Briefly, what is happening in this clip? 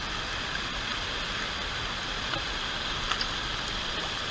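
Steady rush of a shallow mountain creek running over rocks.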